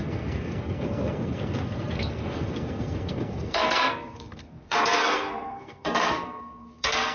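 Narrow-gauge peat train wagons rolling past with a steady low rumble. About three and a half seconds in this gives way to four sharp, ringing metal blows a little over a second apart: hammer strikes on the steel of a track panel.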